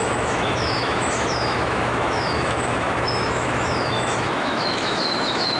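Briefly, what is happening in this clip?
Forest ambience: several birds sing repeated short, down-slurred phrases over a steady hiss.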